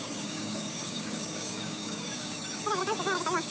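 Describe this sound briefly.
Steady workshop hiss with a low hum, with faint scraping and patting of damp molding sand as it is struck off and pressed down on a steel casting flask.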